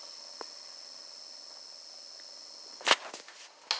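A faint steady high-pitched tone from the television, then two sharp knocks, one about three seconds in and one at the very end, as the recording device is handled and swung away.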